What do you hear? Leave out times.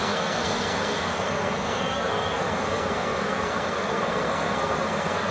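BLS Re 4/4 electric locomotives rolling slowly past at close range: a steady mechanical drone with faint high whining tones that come and go.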